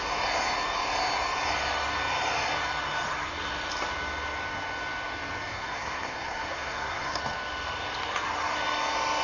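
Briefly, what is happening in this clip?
Electric heat gun blowing hot air onto vinyl wrap film, heating it to soften it at the corners and edges. It is a steady rushing blow, and its motor whine strengthens and fades as the gun is moved. There are a few light clicks and taps.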